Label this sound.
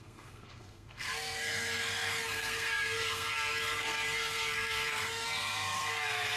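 electric shaver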